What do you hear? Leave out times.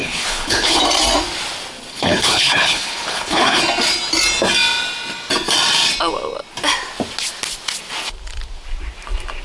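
Stainless-steel chimney pipe sections of a small wood stove clinking and ringing as they are pulled out and slotted together, many sharp metal knocks each with a short ring.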